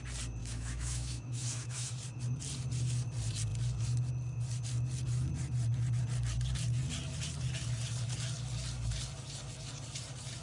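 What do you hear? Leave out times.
Wet, crumpled aluminium foil scrubbed rapidly back and forth on a chrome headlight bucket, a fast, steady run of scraping strokes that takes the surface rust off the chrome.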